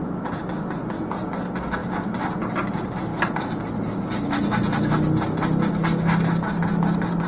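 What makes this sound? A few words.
paintbrush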